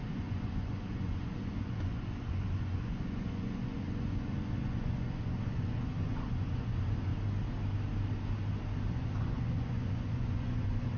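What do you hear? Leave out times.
Inside a car cruising on a highway: a steady low drone of engine and tyre noise, with the hiss of the road.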